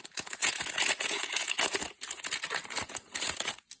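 Shiny foil wrapper of a Magic: The Gathering draft booster pack crinkling and crackling as it is torn open and peeled off the cards by hand. The dense crackle stops just before the end.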